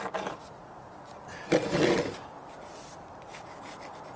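Handling noise on an OSB plywood subfloor: gloved hands and a metal level rubbing and scraping across the board, with a pencil marking it. There are two louder scuffs, one at the start and one about two seconds in.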